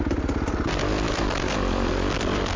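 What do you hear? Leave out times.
Yamaha YZ250F four-stroke single-cylinder dirt bike engine running under way, its note rising and falling with the throttle, heard through a helmet-mounted microphone.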